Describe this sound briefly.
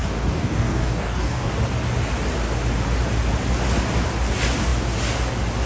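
Steady rushing noise over a strong low rumble.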